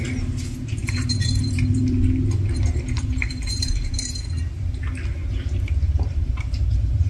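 A cat eating dry kibble from a bowl: faint crunching and light clinks against the bowl, over a low steady room hum.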